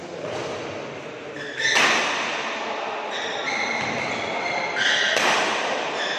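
Badminton doubles rally: sharp racket-on-shuttlecock hits, the loudest about two seconds in and again about five seconds in, with shoes squeaking on the court in a large echoing hall.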